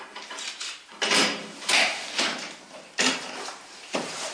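Glass-panelled door being opened: handle and latch clicking and knocking, about five sharp sounds, the loudest a little over a second in.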